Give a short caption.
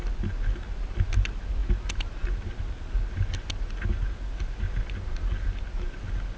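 Low, uneven rumble of wind and handling noise on a camera carried by a running man, pulsing with his strides.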